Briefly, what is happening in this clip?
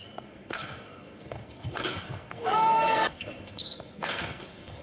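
Badminton rally.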